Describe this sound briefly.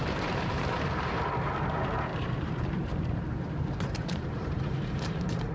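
Automatic car wash heard from inside the car's cabin: a steady low rumble of the machinery, with a dense rush of water spray and cloth brushes sweeping over the windshield and body.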